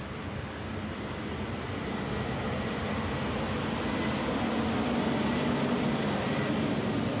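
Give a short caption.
A truck's engine running steadily and growing gradually louder as it approaches.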